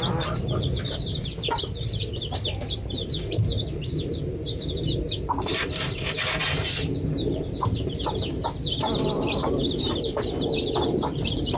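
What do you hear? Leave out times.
A brood of young Cheonggye chicks peeping continuously in rapid, high, falling cheeps, with the mother hen clucking low as she forages among them.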